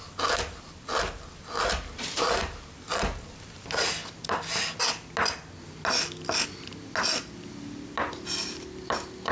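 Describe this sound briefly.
A santoku knife chopping dark chocolate wafers on a wooden cutting board.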